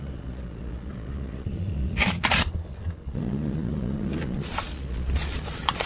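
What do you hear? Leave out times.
A low, steady background rumble with scattered sharp clicks of handling.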